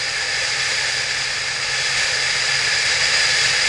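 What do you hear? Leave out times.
Wind rushing over the microphone of a camera on a moving motorcycle, with the bike's engine faintly beneath.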